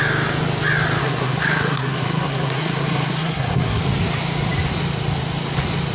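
A crow cawing three times in quick succession, over a steady low hum. A click follows about one and a half seconds in, and a thump about three and a half seconds in.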